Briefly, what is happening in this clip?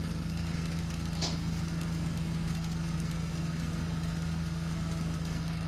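JCB backhoe loader's diesel engine running steadily, heard from inside the cab.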